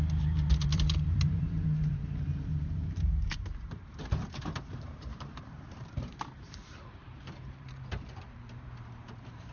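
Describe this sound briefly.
Buick Grand National's turbocharged 3.8 L V6 idling steadily.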